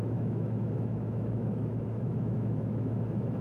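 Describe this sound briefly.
Steady cabin drone of a Pilatus PC-12 in flight: its single Pratt & Whitney PT6A turboprop engine and propeller heard from inside the cabin, a loud constant drone with a strong low hum and a rushing noise over it.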